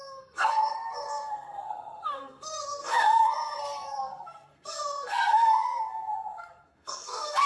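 A small dog howling with its head raised: four long howls about two seconds apart, each starting sharply and sliding slightly down in pitch.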